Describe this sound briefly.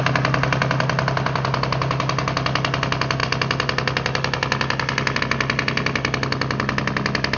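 Diesel engine of a loaded dump truck running, its exhaust a rapid, even pulsing with a steady low hum. It fades slowly as the truck moves away.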